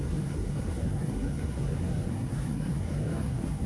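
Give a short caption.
Steady cabin noise of a jet airliner descending on approach to land: a deep rumble of the turbofan engines and rushing air heard through the fuselage, with a steady hum on one pitch above it.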